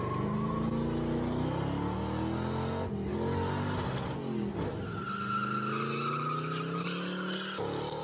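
A car engine revving hard under acceleration, its pitch climbing and falling repeatedly, with a steady high whine over it; the sound cuts off suddenly near the end.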